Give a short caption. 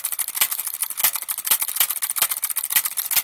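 Homemade Lenoir engine with a wooden cylinder running: a fast, steady string of firing pops and light mechanical clatter.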